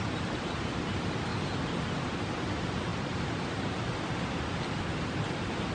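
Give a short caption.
Steady, even rush of fast-flowing river water.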